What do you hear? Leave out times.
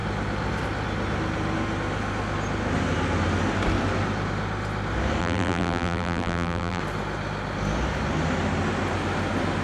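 Diesel engine of an old loader running, swelling and easing irregularly as the machine works, with a few sharp short clicks now and then.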